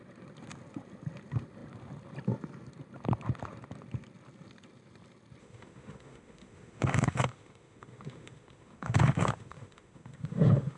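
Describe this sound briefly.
Underwater sound of a camera moving through the water on a reef dive.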